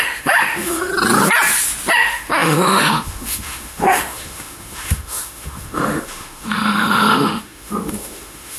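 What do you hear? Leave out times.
American Staffordshire terrier puppies play-fighting, growling and giving short barks in repeated bursts.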